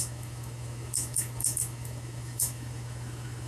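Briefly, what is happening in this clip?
Small, sharp clicks and taps of hard plastic Bakugan toy balls being handled, about ten of them at irregular spacing.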